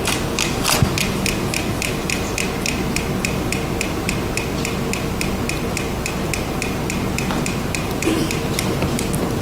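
Mechanical pendulum metronomes ticking faintly together in one even beat, about three ticks a second: they have fallen into step, coupled through the shared board they stand on. A louder knock comes about half a second in.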